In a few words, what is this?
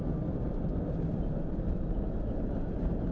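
rally car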